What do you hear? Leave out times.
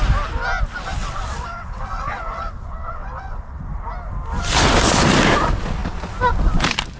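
A flock of geese honking and cackling.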